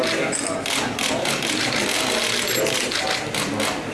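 Many camera shutters firing in rapid, overlapping bursts of clicks, over a low murmur of voices.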